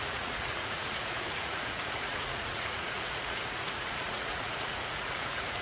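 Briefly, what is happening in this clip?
Steady rain falling on leaves and vegetation, an even unbroken hiss.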